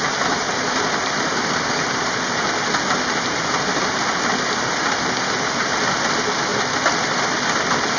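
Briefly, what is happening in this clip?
Steady rain: an even hiss with a few louder drop taps now and then.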